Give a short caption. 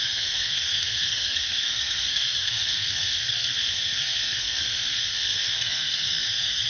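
A steady, high-pitched chorus of insects that drones on without a break.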